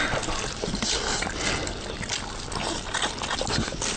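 Several people eating noodles, with short wet slurps and chewing sounds and one sharper, louder sound a little before the end.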